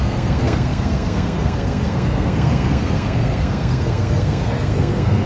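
Steady low rumble of busy city road traffic.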